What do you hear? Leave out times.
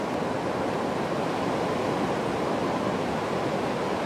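Steady rushing noise, like running water, with a faint steady tone running through it.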